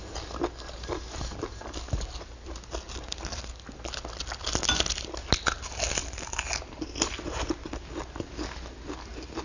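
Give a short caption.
Close-up eating sounds: chewing and crunching of food such as kimchi, with short, irregular clicks of chopsticks against ceramic bowls and plates.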